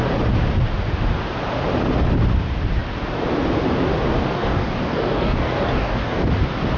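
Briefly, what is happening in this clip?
Rough Gulf of Mexico surf breaking and washing onto the beach in rows, stirred up by a tropical storm offshore, with strong wind buffeting the microphone in gusts.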